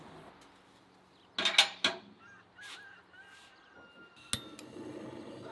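Two or three loud, short sounds about one and a half seconds in. Near the end, a sharp click as a handheld gas blowtorch is lit, followed by the steady hiss of its flame held to the kindling in a wood stove's firebox.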